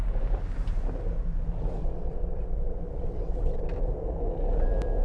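Skateboard wheels rolling over pavement, a steady low rumble.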